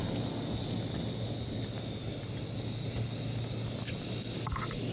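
Steady low rumble, with a few quick light metallic clinks of a steel cook pot and cup near the end.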